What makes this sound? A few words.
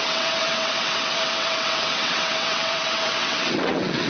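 CNC spindle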